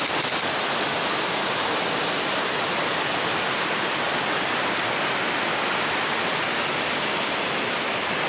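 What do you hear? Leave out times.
Mountain stream rushing over rocks, a steady even rush of water.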